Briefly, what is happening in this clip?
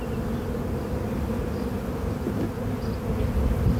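Honeybees from an open hive buzzing in a steady hum.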